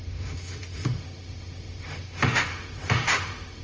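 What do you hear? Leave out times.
A knife working a piece of fresh ginger on a cutting board.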